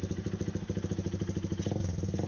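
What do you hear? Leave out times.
Honda Sonic 125 motorcycle engine running through an aftermarket OPBR exhaust with a mesh-baffle tip, a loud open exhaust note.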